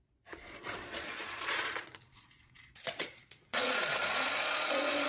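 Electric coffee grinder grinding coffee, switched on about three and a half seconds in and running steadily. Before it starts there is rattling and two sharp clicks.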